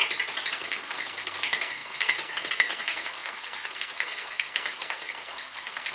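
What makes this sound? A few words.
cocktail shaker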